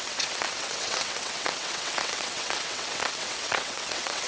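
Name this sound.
hiss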